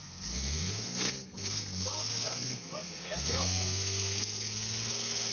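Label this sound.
SUV engine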